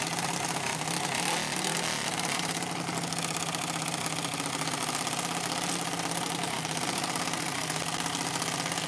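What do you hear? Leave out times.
Small dragster's engine idling steadily, at an even pitch with no revving.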